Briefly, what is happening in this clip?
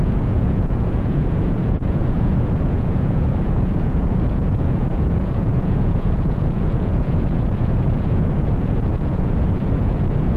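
Steady wind rush over the microphone mixed with the low drone of a Yamaha TMAX 560 maxi-scooter riding at speed.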